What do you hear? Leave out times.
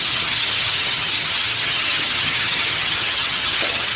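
Thin slices of beef brisket sizzling steadily on a round grill pan over a portable gas stove.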